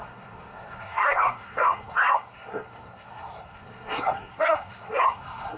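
A dog barking in two runs of short, loud barks: about four close together around one and a half seconds in, then three more near the end.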